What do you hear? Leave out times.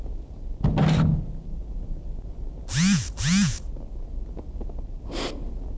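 Automatic dog ball launcher being loaded by a dog.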